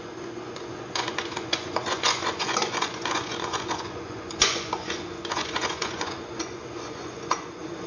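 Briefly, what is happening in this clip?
Palm sugar and fish sauce sizzling in a pot as a utensil stirs and scrapes it.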